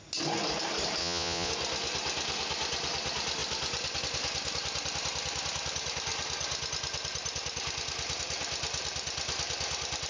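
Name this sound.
tractor engine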